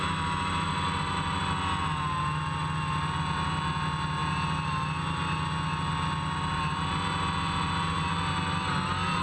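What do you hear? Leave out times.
DJI Phantom quadcopter's motors and propellers, heard from the GoPro mounted on the craft: a loud, steady whine of several close pitches that waver slightly up and down together as the drone hovers.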